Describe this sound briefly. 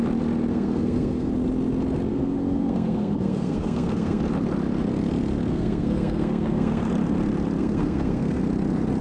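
Go-kart engine heard on board at racing speed, its pitch rising and falling over and over as the throttle is opened and closed.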